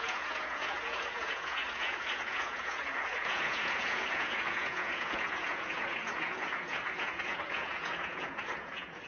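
Audience applauding, swelling about three and a half seconds in and dying away near the end.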